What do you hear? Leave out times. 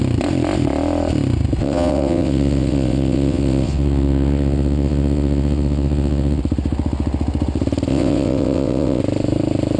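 Sport ATV engine running at a low, steady speed, heard close up from the rider's onboard camera.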